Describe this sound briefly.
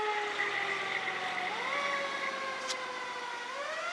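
Emergency vehicle sirens wailing, two or more overlapping.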